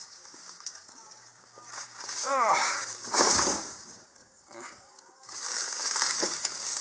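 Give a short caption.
Weeds and grass being pulled by a gloved hand from packed dirt along a concrete sidewalk.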